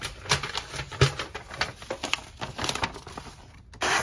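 A sheet of paper rustling and crinkling as it is handled for a paper-slicing test, mixed with a series of sharp clicks and taps from picking up and opening a small folding knife. The loudest click comes about a second in.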